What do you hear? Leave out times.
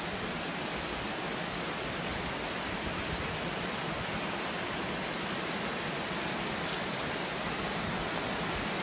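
Shallow stream water running over rocks and stones: a steady rushing and splashing.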